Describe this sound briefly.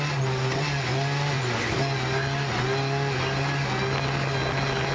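Race car engine running hard at a fairly steady pitch, dipping briefly a few times as the driver lifts and shifts through the corners, heard from inside the car.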